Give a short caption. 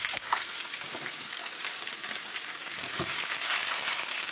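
Eggplant, tofu and tempeh pieces sizzling and crackling in hot oil in a frying pan as they are tossed with a wooden spatula, with a few knocks of the spatula against the pan.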